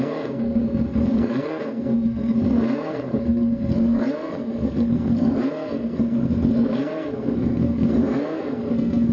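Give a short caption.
Supercharged, methanol-fed 1988 Honda CBR250R four-cylinder engine running.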